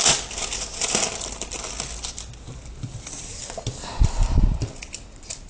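Thin clear plastic protection sleeve crinkling and crackling as hands smooth it flat over a diamond-painting canvas. There are a couple of dull thumps about four seconds in as the canvas is shifted on the wooden table.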